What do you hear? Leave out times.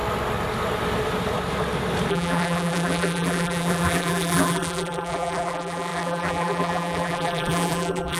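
Class 37 diesel locomotives with English Electric engines working a Network Rail test train past at speed: the engines run with a steady pitched note over the rumble of wheels on rail.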